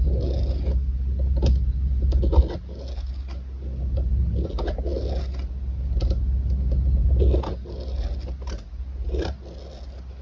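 A ballpoint pen scratches on paper as it drives a plastic spirograph wheel around its toothed ring, in repeated strokes about once a second, with small plastic clicks. A low hum underneath stops about three-quarters of the way in.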